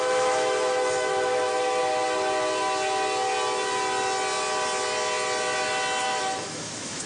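A diesel freight locomotive's multi-note air horn sounds one long, steady blast of about seven seconds, over the rumble of a passing loaded coal train. The horn is on the lead unit, Norfolk Southern SD70M #2640.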